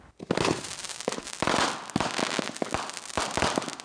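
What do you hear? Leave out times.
Consumer fireworks going off in rapid succession.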